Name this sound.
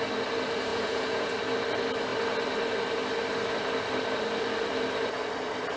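lathe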